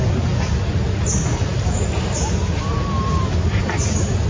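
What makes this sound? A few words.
birds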